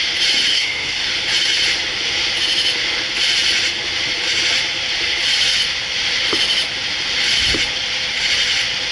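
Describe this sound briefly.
Night chorus of singing insects, which the uploader calls cicadas: many high, rasping calls pulsing in a steady rhythm without a break.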